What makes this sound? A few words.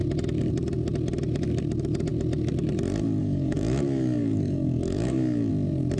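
go-kart engine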